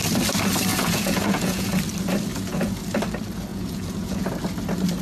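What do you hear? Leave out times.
Electric wheelchair under a Christmas-tree float driving over pavement.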